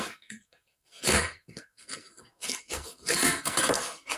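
Cardboard box flaps and packing inserts being handled, rustling and scraping in several short bursts, busiest in the second half.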